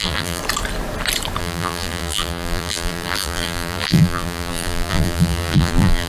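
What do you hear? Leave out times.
Two people biting and chewing crispy fried chicken close to the microphone: irregular sharp crackles of the breaded crust breaking, coming thickest in two stretches, with softer chewing in between.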